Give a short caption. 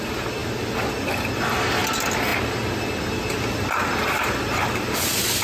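Thin formed steel fence sheets clinking and scraping against each other as they are slid and laid out by hand, in irregular sharp knocks and short sliding hisses over a steady low hum.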